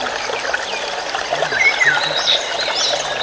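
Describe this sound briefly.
Shallow forest stream running over rocks, a steady rush of flowing water.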